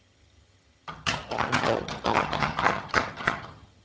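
A run of irregular light taps and knocks, starting about a second in and lasting a little under three seconds.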